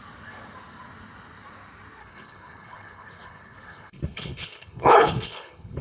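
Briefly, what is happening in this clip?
An insect trilling steadily on one high pitch.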